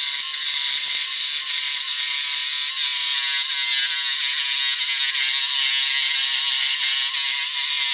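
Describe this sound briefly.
Scroll saw running steadily, its reciprocating blade cutting along a curved line in a wooden board.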